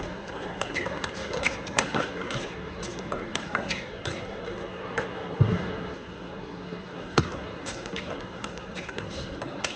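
Table tennis ball clicking off rackets and table in a run of short, sharp ticks, over a steady background murmur of voices and a low hum in a large hall, with one duller thump about halfway through.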